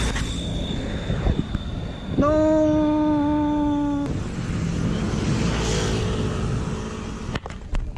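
Wind rushing over the camera microphone and road noise from a road bike being ridden. About two and a half seconds in, a steady pitched tone is held for nearly two seconds.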